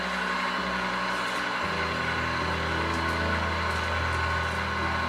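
Electric pasta sheeter's motor and rollers running steadily as a sheet of egg-pasta dough is fed through. The drone turns deeper and fuller about one and a half seconds in.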